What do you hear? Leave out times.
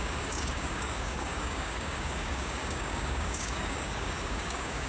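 Steady outdoor ambience: an even hiss over a low rumble, with a faint, steady high trill of insects and a few brief high chirps.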